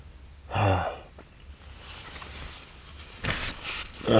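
A man making two short vocal sounds as he stretches on waking, about a second in and again near the end, with sleeping bag and tent fabric rustling between them.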